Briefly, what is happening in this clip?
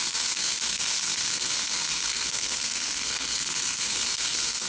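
Sliced carrot, onion, scallion, thyme and hot pepper frying in a little hot oil in a pan: a steady sizzle with frequent small crackles.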